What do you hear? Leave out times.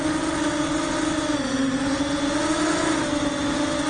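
Mini FPV quadcopter's brushless motors and propellers whining steadily, picked up by the onboard camera, the pitch rising and falling with the throttle.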